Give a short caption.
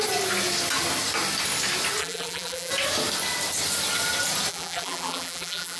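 Urad dal vadas deep-frying in hot oil in an aluminium kadai: a steady crackling sizzle. A metal slotted spoon clinks and scrapes against the pan a few times as the vadas are turned.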